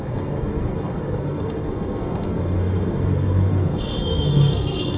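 A few computer mouse clicks over a steady background hiss and hum; a high, thin, steady whine comes in about four seconds in.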